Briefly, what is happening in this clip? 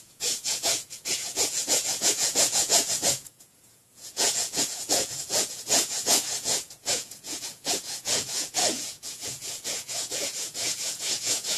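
Paintbrush scrubbing oil paint onto a stretched canvas in rapid back-and-forth strokes, a rhythmic rasping scrape.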